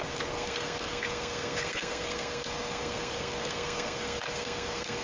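Sparse, irregular clicks of computer keyboard keys being pressed, over a faint steady hum.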